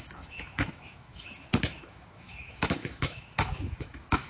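A basketball bouncing on a hard outdoor court: about eight sharp, irregularly spaced thuds, two of them close together near the middle.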